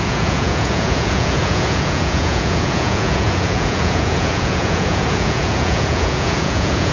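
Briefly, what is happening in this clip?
River rapids rushing over rock ledges: a steady, unbroken wash of white water.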